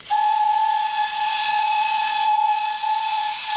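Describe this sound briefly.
Whistle of the Thomas the Tank Engine locomotive.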